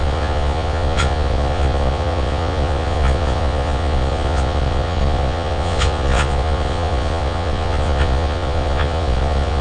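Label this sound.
record player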